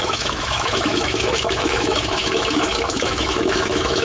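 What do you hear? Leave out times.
Water running steadily into a shallow inflatable paddling pool, a constant rush and splash, with small splashes from hands moving in the water.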